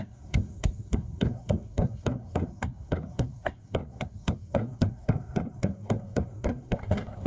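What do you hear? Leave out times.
Wooden pestle pounding salt in a wooden mortar.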